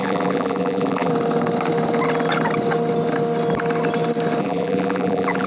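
Ice clicking and rattling in a clear plastic cup as an iced chocolate drink is stirred with a plastic straw, with a few short squeaks near the end, over a steady hum.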